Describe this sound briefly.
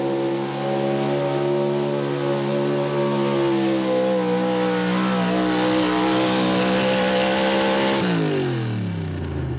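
Small-block Chevy V8 of a 4x4 pulling truck running at high, steady revs under the load of a weighted pulling sled.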